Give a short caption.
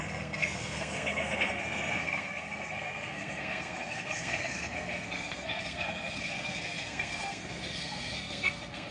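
SHANTUI crawler bulldozer's diesel engine running steadily under load as it pushes soil with its blade.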